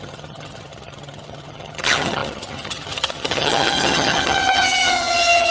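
Light helicopter hovering with a steady rotor drone, then about one and a half seconds in it crashes: a sharp bang and a quick run of smashing blows as the rotor blades hit the ground. A loud steady whining tone then sets in, drops slightly and holds.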